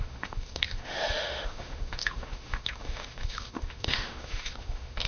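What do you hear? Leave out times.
Close-miked chewing of a full mouthful of chicken biryani rice and onion raita: a dense run of wet lip smacks and mouth clicks, with a few crunchier stretches.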